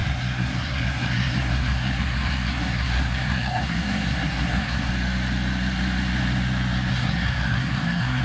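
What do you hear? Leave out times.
Komatsu D20A small crawler bulldozer's diesel engine running steadily as the dozer pushes dirt with its blade.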